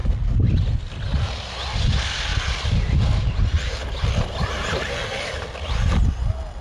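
Wind buffeting the microphone over the rising and falling whine of a Traxxas Slash 4x4 RC truck's Hobbywing 3660 brushless electric motor as it is driven across grass and gravel.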